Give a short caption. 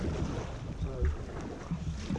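Kayak paddle strokes splashing in the water while wind and rain buffet the boat-mounted camera's microphone with a steady low rumble.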